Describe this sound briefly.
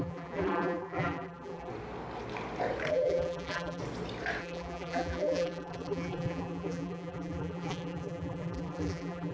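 Dishes being washed by hand at a kitchen sink.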